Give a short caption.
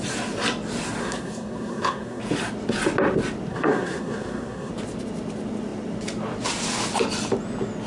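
Kitchen knife chopping onion and green pepper on a wooden cutting board.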